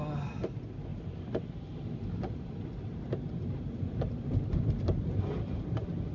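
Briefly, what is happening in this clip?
Inside a car at highway speed in heavy rain: steady road and rain noise.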